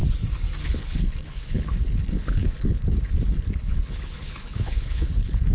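Wind buffeting the camera microphone and water slapping the boat's hull, a heavy uneven rumble, with a faint high whirr from a spinning reel being wound as a hooked fish is played.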